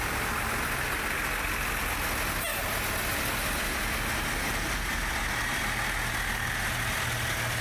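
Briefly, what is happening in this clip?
Diesel engines of large John Deere farm tractors running close by in a column, a loud, steady rumble.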